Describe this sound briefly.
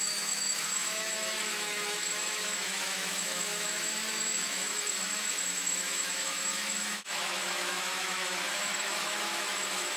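DJI Flamewheel F450 quadcopter's four electric motors and propellers spinning up and hovering: a steady buzzing whine whose pitch wavers as the motors keep adjusting.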